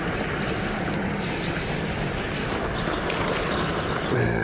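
Baitcasting reel being cranked to bring in a hooked bass, over a steady outdoor hiss with a few faint ticks. Near the end comes a brief voiced sound, about half a second long.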